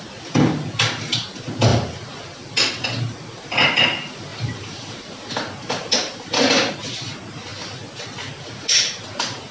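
A series of short, irregular pops and knocks, about a dozen, over a faint hiss, the loudest one near the end.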